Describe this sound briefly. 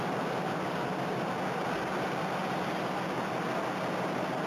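A boat's engine running with a steady drone and hum, under a constant rushing noise of wind and water.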